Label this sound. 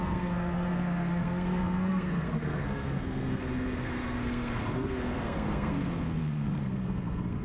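snowmobile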